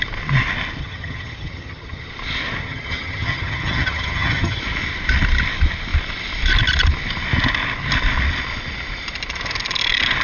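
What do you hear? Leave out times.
Skis scraping and swishing over packed snow on a downhill run, the hiss swelling and easing with each turn.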